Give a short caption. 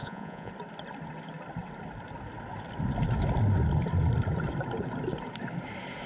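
Scuba diver breathing through a regulator, heard underwater.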